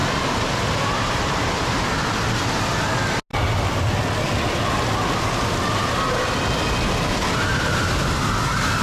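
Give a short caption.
Steady, loud rush of falling and splashing water in an indoor water park hall.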